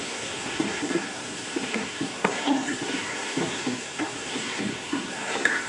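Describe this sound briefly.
Beef pieces sizzling in hot oil in an aluminium pot while a wooden spoon stirs and scrapes them, with irregular knocks against the pot.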